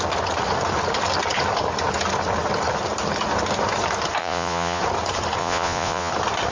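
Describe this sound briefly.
Fire crackling: a steady rushing hiss broken by frequent irregular snaps and pops, a few of them louder and sharper.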